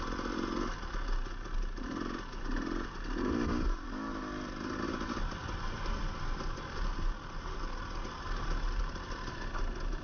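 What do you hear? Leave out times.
Dirt bike engine revving up and down as the throttle is worked over rough, muddy trail, its pitch rising and falling in repeated surges.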